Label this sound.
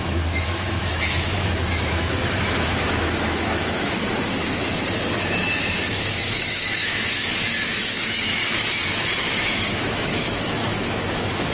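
freight train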